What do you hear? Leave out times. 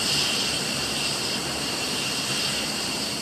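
F-15E Strike Eagle's jet engines idling on the ground: a steady high-pitched whine over a hiss, with a low rumble beneath.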